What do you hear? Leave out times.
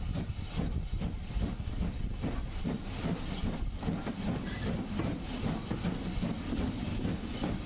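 Steam locomotive 73096, a BR Standard Class 5 4-6-0, working hard, its exhaust beats coming fast and without a break, heard from a carriage behind it over the rumble of the train on the rails.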